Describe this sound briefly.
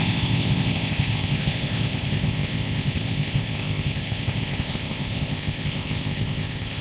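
Engine-driven water pump running steadily with a constant hiss of rushing water, pumping the pond down.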